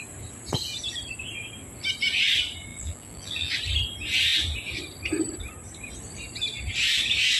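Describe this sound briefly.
Several small birds chirping and singing, many short calls and trills overlapping throughout, with a faint steady high-pitched tone behind them.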